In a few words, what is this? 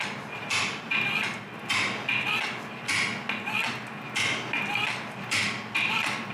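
oil gun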